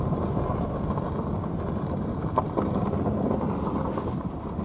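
Car driving slowly over a rough, snow-covered dirt track, heard from inside the cabin: a steady low rumble of engine and tyres, with a couple of faint knocks a little past halfway.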